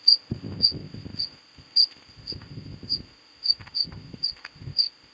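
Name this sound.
chirping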